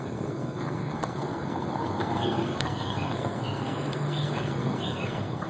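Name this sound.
ambience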